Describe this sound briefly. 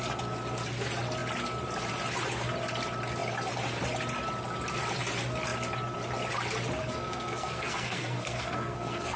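Electrolux LAI17 17 kg top-load washing machine agitating bath towels in a low water level: water sloshing and churning over a steady motor hum.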